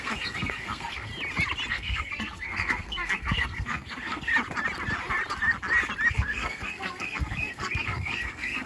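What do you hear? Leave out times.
A flock of domestic ducks calling without pause, many short overlapping quacks and calls, as they crowd in to be fed.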